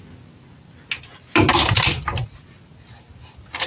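Ratchet of a torque wrench clicking as a connecting-rod cap's 12 mm nuts are tightened a little at a time: one click about a second in, a quick run of clicks from about halfway through, and a short burst near the end.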